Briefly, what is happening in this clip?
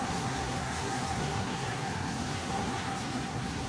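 Old John Deere combine running while harvesting soybeans.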